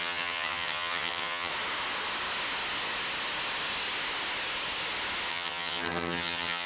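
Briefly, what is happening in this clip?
Two steam locomotives, a BR Standard 'Britannia' 4-6-2 and an LMS Stanier 8F 2-8-0, starting a train. First comes a loud, steady hiss of steam.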